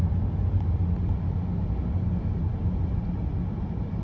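Steady low rumble of a moving car, heard from inside its cabin: road and engine noise.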